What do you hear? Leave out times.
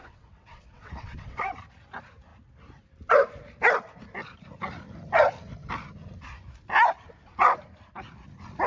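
Several large dogs barking at each other across a chain-link fence in a fence fight.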